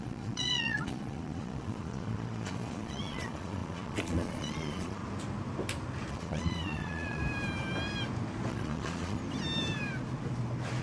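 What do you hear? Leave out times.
A black-and-white kitten meowing over and over.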